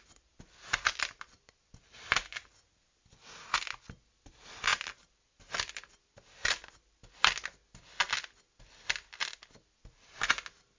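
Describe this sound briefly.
Kinetic sand crunching as a round metal cutter is pushed down into a flattened slab, each push a short gritty crunch.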